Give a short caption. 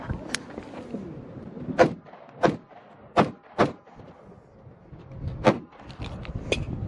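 A string of semi-automatic pistol shots, some fired in quick pairs and runs of three or four, others singly with pauses between them.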